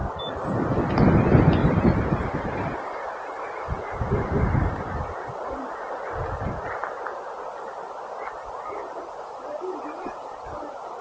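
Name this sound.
wind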